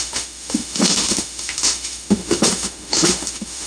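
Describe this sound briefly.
Wrapping paper being torn and crinkled off a gift box by a toddler's hands, in short irregular rips and rustles.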